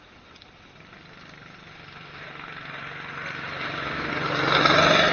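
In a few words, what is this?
snowmobile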